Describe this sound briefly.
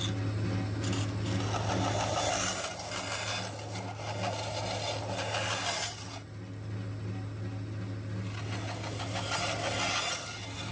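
Bandsaw running with a steady motor hum while its blade cuts through the plastic frame of a car speaker. The cutting noise comes and goes in several passes as the frame is pushed into the blade and eased back.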